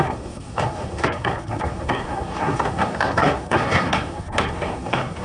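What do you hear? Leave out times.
Hands working a bundle of stiff electrical wires and a wire connector inside a fluorescent light fixture: irregular rustling, scraping and small clicks.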